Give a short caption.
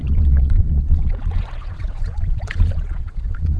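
Wind rumbling on the microphone in a canoe on choppy water, with scattered small splashes and knocks as a wooden paddle works the water.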